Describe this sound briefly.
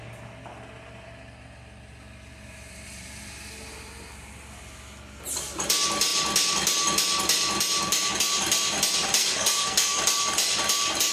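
Homemade motor-driven mini power hammer: a steady electric-motor hum.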